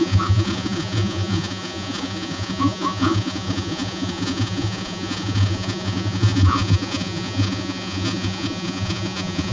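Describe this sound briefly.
Flsun V400 delta 3D printer running mid-print: a steady hum of its motors and cooling fans.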